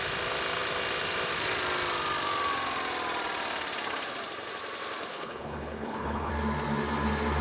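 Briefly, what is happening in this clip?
Motorcycle engine running as the bike approaches, its pitch falling as it slows.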